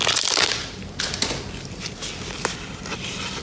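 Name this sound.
foil wrapper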